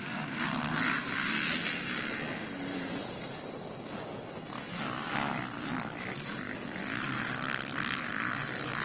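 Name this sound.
motorcycle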